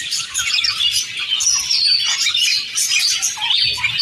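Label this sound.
budgerigar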